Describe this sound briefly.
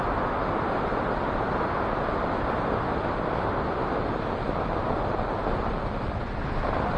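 Light aircraft in flight: steady engine and propeller drone buried in heavy wind rush on a microphone mounted outside the airframe.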